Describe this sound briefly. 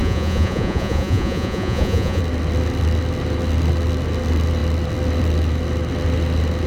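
John Deere 9570 combine running steadily while harvesting soybeans, heard from inside the cab: a loud, even drone of engine and threshing machinery with a low hum and a faint steady whine.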